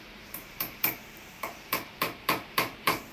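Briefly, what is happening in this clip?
Hammer driving a nail into a wall.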